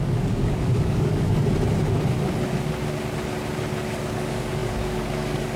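Automatic rollover car wash machinery running, heard from inside the car: a steady low rumble, with a faint steady hum joining about halfway through, as the wash moves toward the windscreen.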